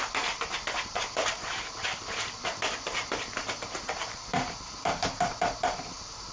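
Wire whisk beating a thick flour-and-water batter in a glass bowl: fast, irregular clicking and scraping of the wires against the glass. Near the end come five louder knocks on the bowl, then the whisking stops.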